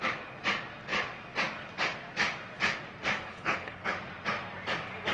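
Canadian Pacific 2816, a 4-6-4 Hudson steam locomotive, working hard under load with a steady beat of exhaust chuffs, about two and a half a second, over a low hum.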